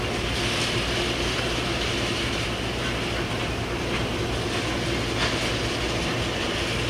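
Freight train of loaded iron-ore wagons rolling away over the rails: a steady rolling rumble of wheels on track, with a faint click now and then.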